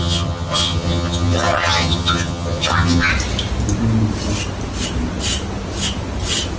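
Short scraping strokes of a single-edge safety razor cutting through lather and stubble on a scalp, about two strokes a second, a few louder ones around one and a half to three seconds in.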